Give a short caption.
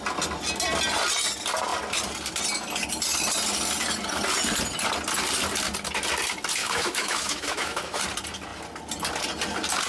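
Twin-shaft industrial shredder crushing a printer: dense cracking and snapping of plastic housing, with clinking of metal parts between the cutters.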